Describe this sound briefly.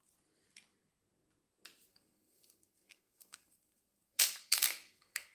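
Sharp plastic clicks and snaps from a Remington MB345C beard trimmer and its comb attachment being handled and fitted, coming irregularly, some in quick bunches.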